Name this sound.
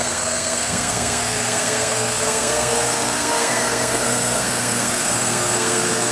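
RC helicopter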